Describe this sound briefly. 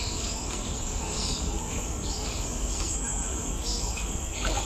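Outdoor wildlife ambience: a steady high-pitched insect drone of crickets or cicadas, with many short bird chirps scattered throughout.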